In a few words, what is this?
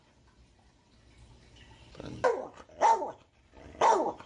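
dog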